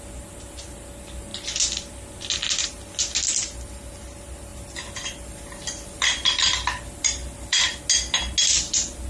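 A raccoon batting a small hard object around on a stone tile floor. The object and its claws make light clicks, taps and scrapes: a short run of them about one and a half seconds in, then a denser run from about four and a half to eight and a half seconds in.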